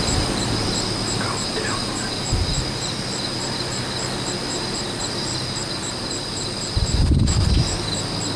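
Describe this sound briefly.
Night insects chirping: a steady high drone with a rapid, evenly spaced high chirp over it. A few dull low knocks and rustles come and go.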